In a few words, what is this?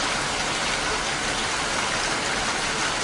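rain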